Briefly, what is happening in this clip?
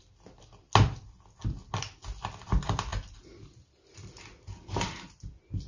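Kitchen knife cutting raw chicken breast into small pieces on a wooden cutting board: irregular knocks of the blade striking the board.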